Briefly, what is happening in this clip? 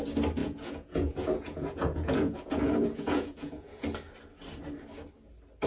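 A toilet ball cock (float valve) being fitted by hand into the cistern's inlet hole.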